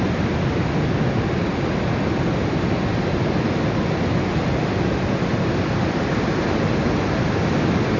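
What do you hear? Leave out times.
Pacific surf breaking offshore and washing up the sand on an incoming tide: a steady, even rush of water with no single wave standing out.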